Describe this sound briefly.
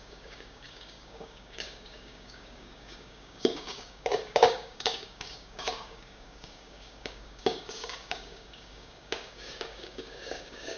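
Close-mouthed eating sounds: instant rice noodles slurped and chewed straight from a paper pot, with wet mouth smacks and light taps and rustles of the pot.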